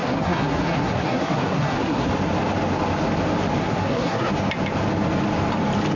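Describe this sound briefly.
Jalebis frying in a wide kadai of hot oil, a steady noisy sizzle, with a few light clinks of the steel slotted ladle against the pan.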